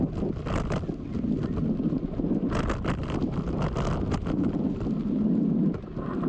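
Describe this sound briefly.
Wind buffeting the microphone of a camera riding on a moving mountain bike, with repeated clatters and rattles from the bike jolting over a rough, leaf-strewn dirt trail.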